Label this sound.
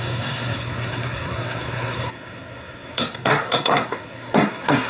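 tongs and bowls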